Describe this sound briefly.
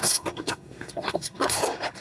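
Close-up eating sounds: wet chewing and lip smacks as forkfuls of instant noodles and boiled egg are eaten, with scattered light clicks of forks against plates.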